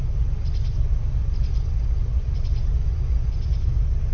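Steady low outdoor rumble with a faint high chirping call repeating about once a second.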